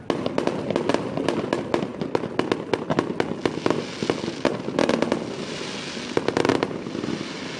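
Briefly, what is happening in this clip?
Aerial fireworks bursting in a rapid barrage.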